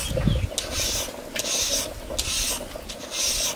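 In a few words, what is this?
scraping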